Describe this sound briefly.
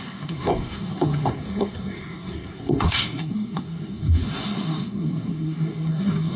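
A cloth rubbing and wiping a tumble dryer's plastic lint filter mesh and its housing, with a few sharp plastic knocks and clicks as the filter frame is pulled out and handled.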